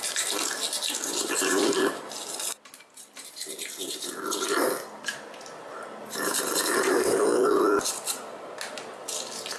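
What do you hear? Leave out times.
A Shiba Inu grumbling and growling in protest as its teeth are brushed, in bouts.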